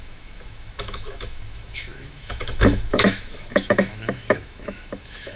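Steering-damper mounting bracket and its bolts being handled and fitted onto a motorcycle's top triple clamp: light clicks and taps of small metal parts, louder handling noise about two and a half seconds in, then several sharp clicks.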